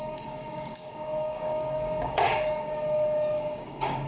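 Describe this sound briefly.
Knife clicks and scrapes as a carrot is carved into petals over a wooden cutting board.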